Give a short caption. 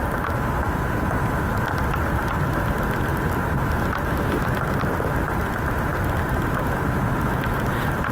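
22-day-old Maltese puppies moving about on a quilted pet pad.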